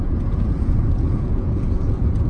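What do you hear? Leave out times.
Steady low road noise of a car driving at speed, heard from inside the cabin.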